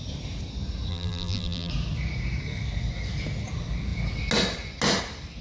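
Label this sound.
hammer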